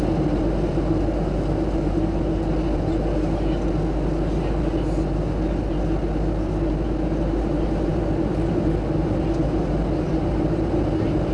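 Steady cabin drone of a Boeing 737-700 in flight, heard from a window seat: its CFM56-7B turbofan engines and the airflow over the fuselage, a constant rushing noise with a low hum that does not change.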